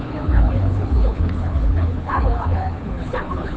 Xindian, Shitan Township, Miaoli County - Parking lot
Parking lot in convenience store, traffic sound, Many high school students gather in chat, Many heavy motorcycle enthusiasts gather here to chat and take a break, Binaural recordings, Sony PCM D100+ Soundman OKM II